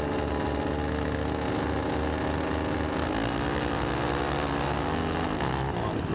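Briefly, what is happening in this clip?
Racing ATV's engine at high revs, heard from on board the quad.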